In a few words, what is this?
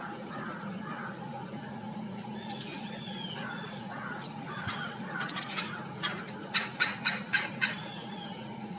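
bird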